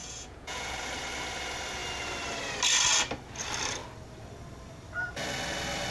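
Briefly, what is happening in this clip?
Electric drill running in several long runs, its pitch rising as it spins up, with about six short, loud bursts between the runs, while driving temporary screws into a steel canopy.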